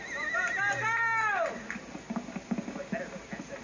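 A horse whinnying once, about a second long: a quavering high start, then a stronger call that falls away in pitch. Heard as played back through a television speaker, followed by a few fainter scattered knocks.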